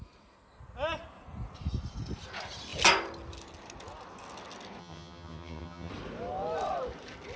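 Rope jump off a bridge: a yell about a second in, a single sharp crack about three seconds in, then a swelling rush of noise with whooping calls near the end.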